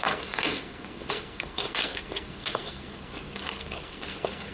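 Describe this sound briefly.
Crinkly wrapper of a chocolate-coated wafer being handled and torn open.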